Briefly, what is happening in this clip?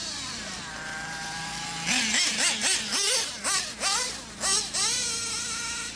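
Werks B5 nitro glow engine in an RC buggy, running during its break-in and revving up and down with a high whine as the buggy drives figure eights.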